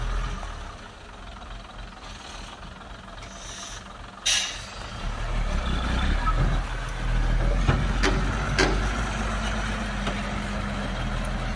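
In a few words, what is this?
dump truck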